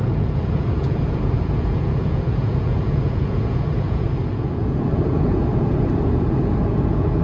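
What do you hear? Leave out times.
Steady cabin noise of an Airbus A220-300 in flight: a low, even roar of airflow and its Pratt & Whitney PW1500G geared turbofans, heard from a window seat inside the cabin.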